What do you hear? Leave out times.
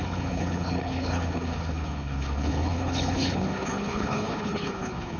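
CAT D6R bulldozer's diesel engine working under load as the dozer pushes earth.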